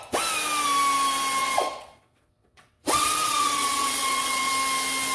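Handheld air ratchet spinning out half-inch nuts and bolts: a quick blip, a run of about a second and a half, a pause, then a longer steady run. The tool gives an even whine over a high hiss.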